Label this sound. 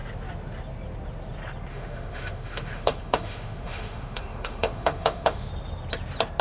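metal tapping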